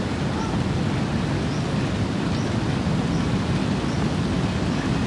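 Steady, even outdoor background hiss, with faint high chirps repeating about once a second.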